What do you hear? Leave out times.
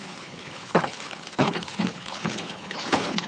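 Wild rice stalks rustling and swishing, with irregular light knocks and a patter like grain falling, as rice is harvested from a canoe. Birds give short chirps now and then.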